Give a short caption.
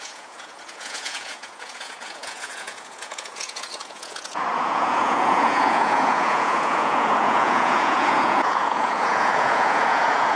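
Outdoor city ambience of road traffic: a steady rush of passing cars.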